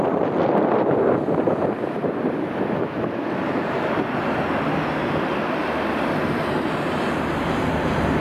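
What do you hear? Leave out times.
Boeing 737 MAX's CFM LEAP-1B jet engines on landing approach.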